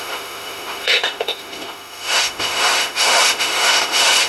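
One sharp glass clink about a second in, then soft, repeated scrubbing strokes of a wide paintbrush wet with India ink wash.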